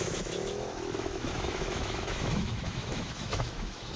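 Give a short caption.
Enduro dirt bike engine running on a trail, revving up and easing off.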